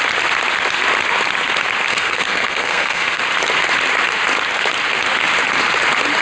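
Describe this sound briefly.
Audience applauding in a theatre.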